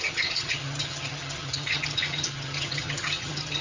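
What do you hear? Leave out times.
Ghee heating in a pot for deep-frying, giving off faint, irregular small crackles and pops, over a steady low hum.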